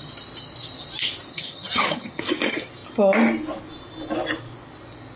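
Metal spoon clinking a few times against the inside of a ceramic mug.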